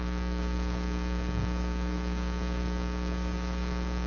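Steady electrical hum, a low drone with many even overtones, holding at one level throughout.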